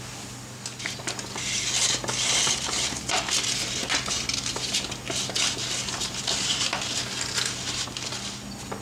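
A clear acetate cake collar rustling and crackling as it is fed down inside a stainless steel cake ring, with a few sharp clicks of plastic against the metal.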